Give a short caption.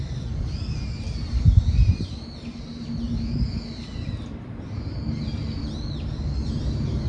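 Small birds chirping and twittering in the background, many short rising and falling notes, over a steady low rumble.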